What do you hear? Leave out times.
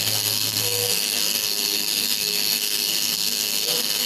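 Tattoo machine buzzing steadily as the needle works ink into the skin.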